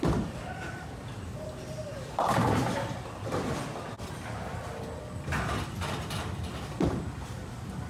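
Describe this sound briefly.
Bowling alley clatter: several separate heavy knocks and crashes of bowling balls and pins.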